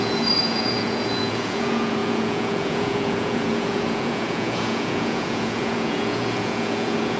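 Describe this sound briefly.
JR 205 series electric train running along an underground station platform, with a steady hum and rumble from the train.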